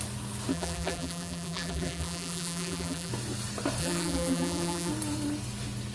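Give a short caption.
Food sizzling in a pan as a utensil stirs it, with scattered sharp clicks of the utensil against the pan, over a steady low hum.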